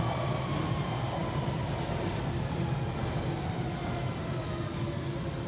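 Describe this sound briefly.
London Underground Central line 1992 Stock train pulling into the platform and braking, its motor whine falling steadily in pitch as it slows, over a steady low rumble of wheels on rails.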